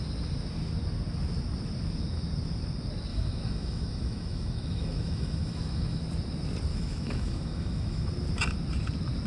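Cat purring as it is stroked, a low steady rumble, over a steady high drone of insects. A brief sharp click comes near the end.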